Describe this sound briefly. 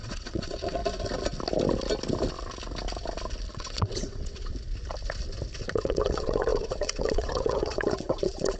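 Muffled underwater river noise picked up by a submerged camera, with bubbling and water movement and a few sharp knocks scattered through it.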